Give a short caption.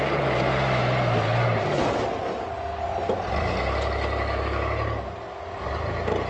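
Rock buggy's GM Vortec 4.3 V6 engine running under load on a steep rock ledge.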